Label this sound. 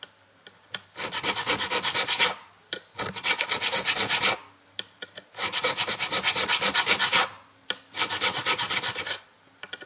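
fret file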